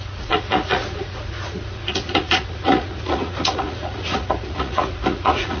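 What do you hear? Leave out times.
Hand screwdriver working at screws in the particleboard top of a cube organizer: many small irregular clicks and scrapes of metal on screw heads and board, over a steady low hum.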